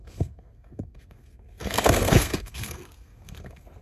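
Close-up handling noise: two soft bumps, then a loud burst of rustling about two seconds in as the sleeping bag and camera are moved against the microphone, fading out after a second.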